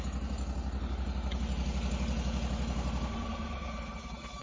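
Stump grinder's Kohler engine idling with a steady, even pulse, then being shut off and running down during the last second and a half.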